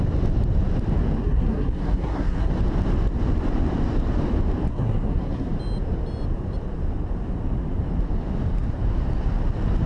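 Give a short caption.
Airflow buffeting the camera microphone of a paraglider in flight.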